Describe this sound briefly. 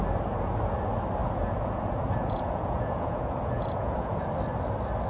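Outdoor ambience of an insect chorus, a steady high trill, over a steady low background rumble.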